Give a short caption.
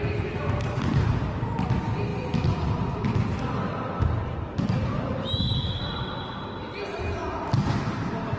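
Volleyball being played in a large indoor hall: the ball being struck and bouncing off the court floor, with players calling out and talking.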